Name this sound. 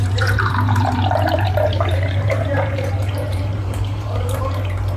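liquid pouring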